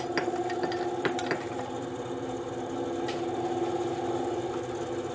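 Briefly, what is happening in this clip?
WEN 3939 9-inch bandsaw with a 1/4-inch blade running with a steady hum, its blade cutting thin wooden strips into short pieces.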